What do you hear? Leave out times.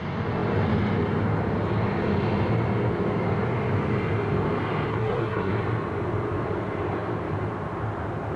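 Airbus A320 jet engines passing low overhead with the landing gear down, a whine that slides down in pitch over a steady roar.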